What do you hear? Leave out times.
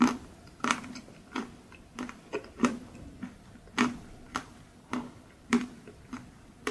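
Close-miked mouth sounds of eating soft ice cream.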